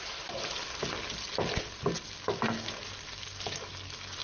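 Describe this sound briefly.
Diced bacon and onion sizzling steadily in hot oil in a frying pan.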